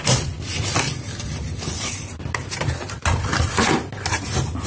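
Patterned cardstock being folded and pressed into a box shape by hand, the paper rustling and rubbing, with a few louder crackles as the folds are pushed in.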